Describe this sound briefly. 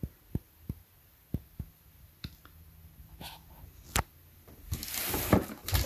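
Cardboard box being handled, with two spells of rustling and scraping and, between them, a run of quick irregular clicks.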